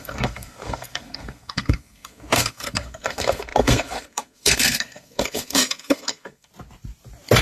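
A hand-cranked die-cutting machine and its plastic cutting plates: irregular clicks and clacks as a die sandwich is cranked through for a second pass and the plates are pulled out and set down on the mat. The sharpest clacks come about two and a half and three and a half seconds in.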